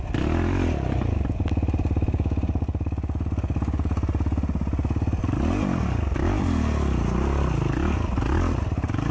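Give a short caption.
Race ATV engine working through a slow, tight woods trail, its pitch rising and falling over and over as the throttle is opened and shut, with short drops when the throttle is closed.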